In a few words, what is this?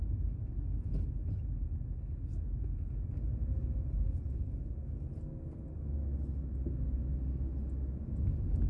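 car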